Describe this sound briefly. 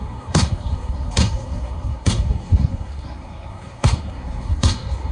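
Basketball dribbled on a concrete driveway.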